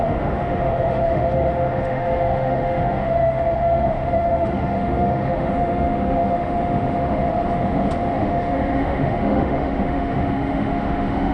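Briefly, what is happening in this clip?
Inside the carriage of a moving commuter electric train: a steady rumble of the running train, with a few steady humming tones over it.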